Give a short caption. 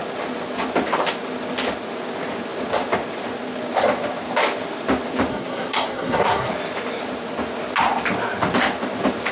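Hard plastic blister packaging being cut and prised open by hand: a run of irregular sharp clicks, snips and crackles.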